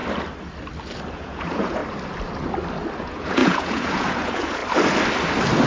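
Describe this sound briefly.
Sea waves washing in on the shore in several surges, with wind buffeting the microphone.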